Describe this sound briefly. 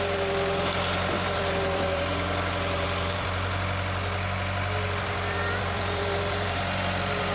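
Cat skid steer loader's diesel engine running steadily, with a whine coming and going above the low hum and a few sharp knocks.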